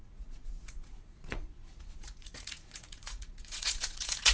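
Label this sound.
card pack wrapper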